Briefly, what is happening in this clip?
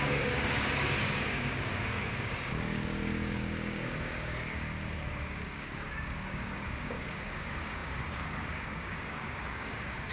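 Road traffic passing close by.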